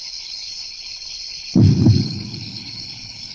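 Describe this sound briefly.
Night-time ambience of crickets chirping steadily in a pulsing high trill.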